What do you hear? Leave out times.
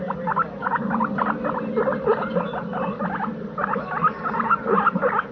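Guinea pigs chewing hay: a rapid, steady run of small crisp crunching bites.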